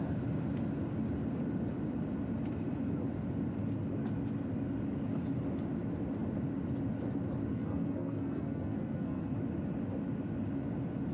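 Interior running noise of a 200 series Shinkansen at speed: a loud, steady rumble with a low hum, a faint higher tone and faint ticks here and there.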